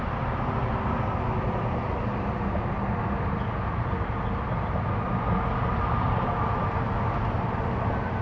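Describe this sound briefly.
Steady rumble of road traffic and idling vehicles, with a faint whine that wavers slightly in pitch.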